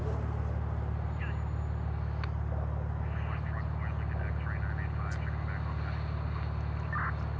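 A car's engine idling steadily, heard from inside the cabin as an even low drone, with a few faint clicks.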